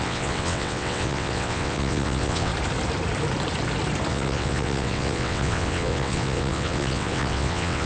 Rue de la Digue, Toulouse, France - bridge 1
circulation, water, birds, water droplet, dog barking, airplane